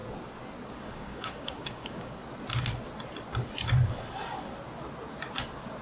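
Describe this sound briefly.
Leather being saddle-stitched by hand: the needle pushed through the stitching holes and the thread drawn tight. This is heard as faint, irregular clicks and soft taps, a few with a dull thump.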